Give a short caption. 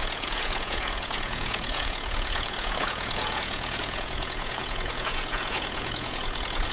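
Ferguson TVO 20 tractor engine running steadily on TVO (kerosene), with an even low beat and a few sharp clicks.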